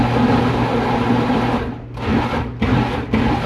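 Food processor running, pureeing a soup of roasted tomatoes and peppers with broth. It runs for about two seconds, then comes in several shorter pulses with brief stops between them.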